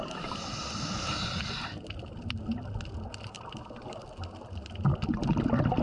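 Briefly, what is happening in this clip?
Scuba diver breathing through a regulator underwater.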